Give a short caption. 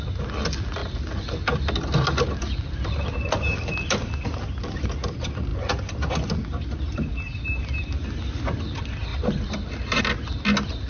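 Scattered light clicks and taps of a plastic honeycomb mesh grille insert being handled and pushed into a pickup's lower bumper opening, over a steady low hiss of rain.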